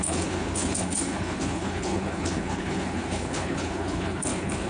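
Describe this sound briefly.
Cats batting a fish-shaped toy on a hardwood floor.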